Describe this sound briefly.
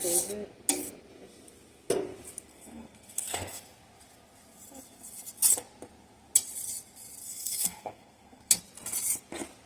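Metal kitchenware and dishes being handled.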